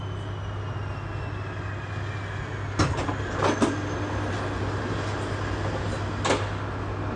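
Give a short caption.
Metro train's electric motor whine sliding down in pitch as it slows, over a steady low rumble.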